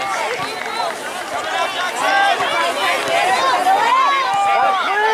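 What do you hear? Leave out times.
Many overlapping voices of players and spectators calling and talking at a distance, a continuous babble with no clear words.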